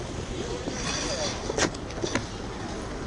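Ice skate blades scraping on rink ice: a short scraping hiss about a second in, then two sharp clicks, over faint voices of skaters.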